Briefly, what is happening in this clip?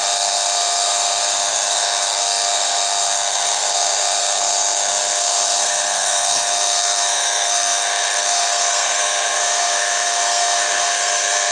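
Steady electrical buzz from the ultraviolet lamps' ballast gear, a dense stack of constant tones that does not change.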